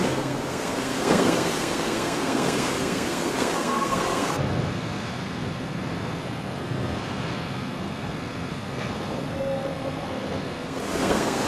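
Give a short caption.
Waves and surf washing, with wind buffeting the microphone; the rush swells louder a few times.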